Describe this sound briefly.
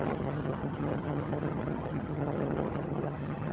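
Wind buffeting the microphone in a steady rush.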